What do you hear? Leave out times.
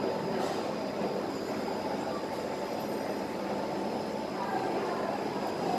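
Steady background din of a busy hawker food centre: indistinct crowd chatter over a constant mechanical hum, with a few faint clinks of cutlery.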